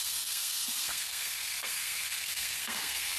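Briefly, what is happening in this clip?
Quail fry in onion-tomato masala sizzling in a large iron kadai.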